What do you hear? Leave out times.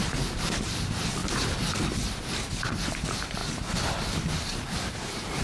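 Whiteboard eraser wiping across a whiteboard: a faint, continuous rubbing with small scattered ticks.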